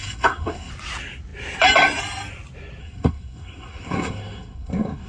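Metal clinks and knocks as steel is handled on a milling-machine table: a few light taps, with one louder clang about one and a half seconds in that rings briefly.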